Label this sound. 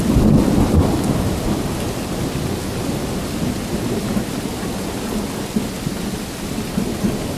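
thunder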